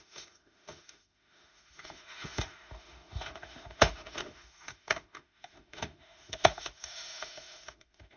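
A sheet of double-sided scrapbook paper rustling and sliding as it is handled and lined up on a paper trimmer, with scattered sharp clicks and taps, the loudest about three and a half, four and a half and six and a half seconds in.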